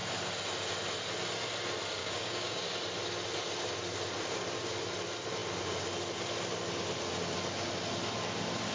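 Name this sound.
freight train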